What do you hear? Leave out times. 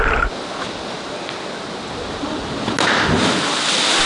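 A cliff jumper hitting the water of a quarry pool.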